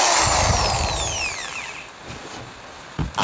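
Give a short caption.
Worx WX317.3 600 W corded drill boring into a block of wood with a wood bit.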